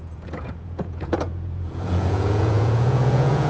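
Car engine heard from inside the cabin: a low steady hum with a few sharp clicks, then about one and a half seconds in it grows louder and slowly rises in pitch as the car accelerates.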